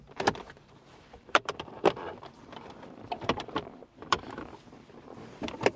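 Plastic dashboard trim knocking and clicking as a Ford Fiesta's aftermarket stereo panel is pushed back into the dash, its retaining clips snapping into place. It makes a series of sharp, irregularly spaced clicks.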